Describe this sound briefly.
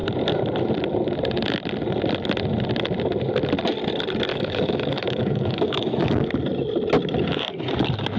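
A cyclocross bicycle ridden hard over rough ground.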